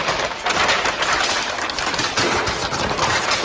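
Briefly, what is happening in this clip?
A sheet of paper crinkled and rustled right up against the microphone, giving a loud, dense crackling.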